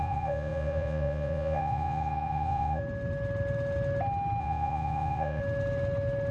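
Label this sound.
level-crossing alarm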